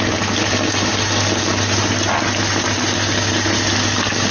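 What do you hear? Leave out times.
Pizza fritta dough frying in hot oil in a small pan: a steady sizzle with a dense crackle of popping oil.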